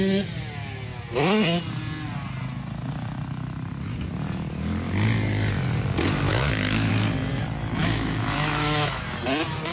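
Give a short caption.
Motocross dirt bike engines revving up and down as the bikes ride past on the track, in several rising and falling surges of pitch.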